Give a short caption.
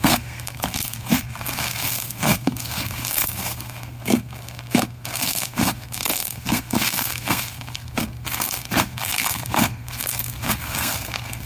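Thick, fluffy puff slime being stretched, pulled apart and pressed by hand, giving short crackling, tearing sounds in irregular clusters.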